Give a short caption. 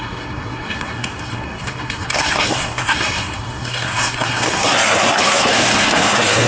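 Golden retriever wading and splashing through shallow water.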